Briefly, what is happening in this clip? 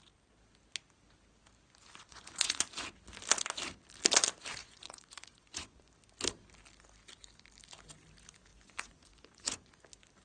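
Glossy slime being kneaded, folded and stretched by hand, giving sticky crackling and popping clicks in irregular clusters.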